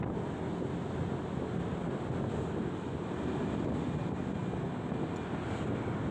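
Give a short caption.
Steady wind rush on the microphone of a moving motor scooter, mixed with the scooter's engine and road noise.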